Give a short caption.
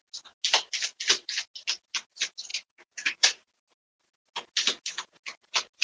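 Moonology oracle cards being shuffled by hand.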